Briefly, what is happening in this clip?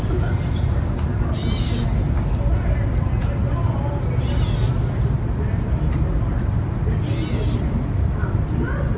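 Birds calling.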